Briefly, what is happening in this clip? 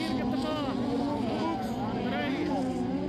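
Engines of several VW Beetle-based autocross cars running on a dirt track, their revs rising and falling over one another.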